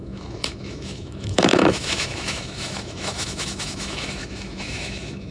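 A sharp click about half a second in, then a loud rustle as a paper tissue is handled and rubbed between the fingers close to the microphone, trailing off into softer rustling.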